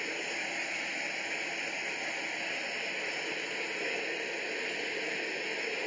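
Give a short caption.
Cockpit noise of a Soko G2 Galeb jet trainer in flight: its Rolls-Royce Viper turbojet and the airflow over the canopy as a steady hiss that holds one level throughout.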